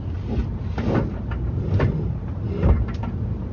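A few scattered sharp knocks and scrapes, with a heavier low thump about two and a half seconds in, as a Tremec TKX manual transmission is worked back off the bell housing from under the car.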